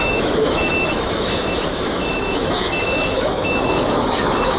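City bus and street traffic going past on a cobblestone street, a steady low rumble, with a thin high-pitched beeping tone that cuts in and out.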